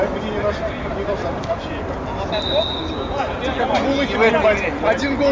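Men's voices calling and chatting across an outdoor football pitch. A brief high steady tone sounds about two and a half seconds in, and a few sharp knocks come near the end.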